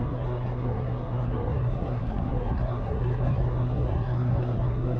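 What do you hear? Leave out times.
Steady interior drone of a double-decker bus cruising through a road tunnel: engine and tyre noise with a strong, even low hum and no changes in pace.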